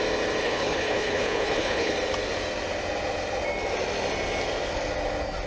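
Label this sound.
RC loader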